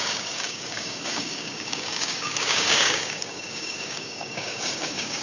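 Dry leaf litter rustling and crackling as macaques shift about and handle a jackfruit, with a louder rustle about two and a half seconds in.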